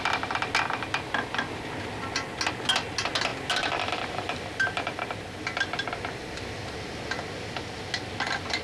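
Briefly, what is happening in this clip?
Irregular clicks, taps and short scraping rustles of a hot-wire foam cutter's wire being drawn along plywood rib templates through a foam block to cut a wing core.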